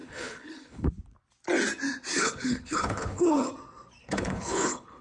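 An interior door thuds twice, once about half a second in and again near the end, with indistinct voice sounds between the thuds.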